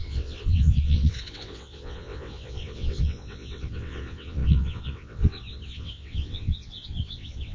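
Many small birds chirping in a busy, overlapping chatter, over low rumbles of wind on the microphone that are loudest about half a second in and again about four and a half seconds in.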